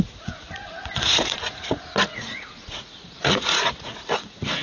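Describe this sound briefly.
Kitchen knife cutting red onion on a wooden cutting board.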